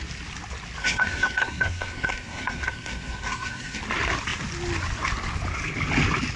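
Water buffalo grazing in shallow water, tearing and chewing grass. About a second in comes a quick run of about ten short, evenly spaced pitched notes lasting about two seconds, followed by softer scattered rustling.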